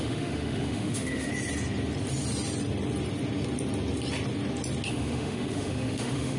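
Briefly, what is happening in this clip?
Noodles being slurped from a bowl of bakso, with a few short clinks of a plastic spoon and utensil against the ceramic bowl, over a steady low background rumble.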